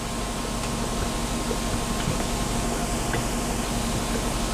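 Steady rushing noise with a faint low hum underneath, as of fans or machinery running.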